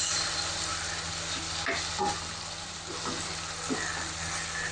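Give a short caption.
Vegetables sizzling in a nonstick wok while a spatula stirs and scrapes through them, with a few short sharp knocks of the spatula against the pan.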